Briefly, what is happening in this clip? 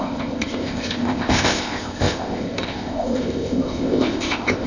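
A metal spoon clinking and scraping against a stainless steel rice bowl and an earthenware soup pot as rice is scooped into the soup and stirred, with many short clinks throughout. Voices chatter in the background.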